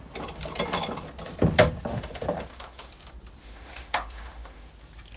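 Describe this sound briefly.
Clicks, knocks and clatters of a rubber hose being worked loose from the heat exchanger fitting of a drained Viessmann Vitodens 100 gas boiler.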